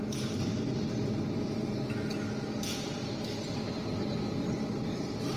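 Hydraulic wheelset press running during wheel mounting: a steady machine hum from its hydraulic drive, with brief hisses a few times.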